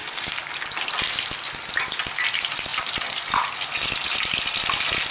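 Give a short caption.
Besan-battered paneer sticks deep-frying in hot oil in a steel kadai.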